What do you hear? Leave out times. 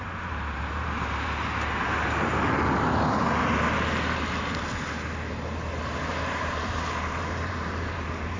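Engine noise: a steady low hum.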